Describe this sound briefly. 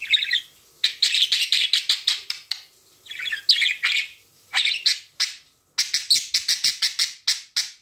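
Budgerigar warbling: phrase after phrase of rapid, chattering clicks and chirps, broken by short pauses.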